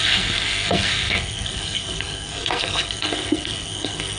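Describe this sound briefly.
Tomato-onion masala sizzling in a frying pan as boiled white peas are tipped in from a steel bowl.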